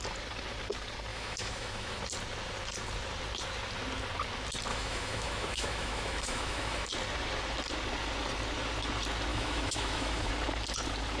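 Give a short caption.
Close-miked chewing of soft, thick red velvet martabak manis.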